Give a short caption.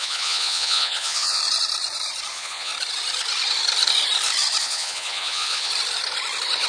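RC drift car running, its small electric motor and gears whining and its tyres squealing as they slide on the surface.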